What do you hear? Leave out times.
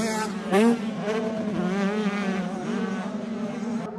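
Several 85cc two-stroke motocross bikes racing, engines revving up and falling away again and again over a steady drone of more bikes on the track.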